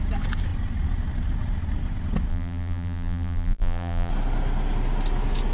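Semi-truck's diesel engine idling, a steady low rumble heard inside the cab, with a few light handling clicks over it and a brief break partway through.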